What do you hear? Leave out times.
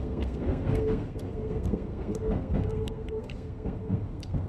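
Keikyu 1500-series electric train heard from inside the car, accelerating.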